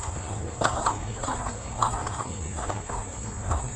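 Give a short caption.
Steady, faint, high-pitched insect chorus of crickets.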